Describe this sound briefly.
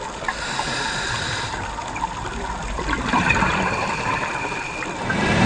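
Scuba diver breathing underwater through a regulator.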